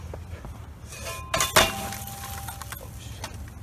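A stick hits a Hampton Bay Littleton ceiling fan hard a little under two seconds in, after a lighter knock, and the fan's metal housing rings briefly afterward.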